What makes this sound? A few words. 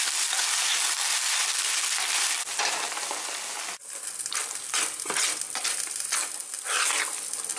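frying pan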